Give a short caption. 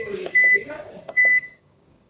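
Haier top-load washing machine's control panel beeping at each press of the DIY button as the water-level setting is stepped up: about nine short, identical high beeps at uneven intervals, each with a small click of the button just before it.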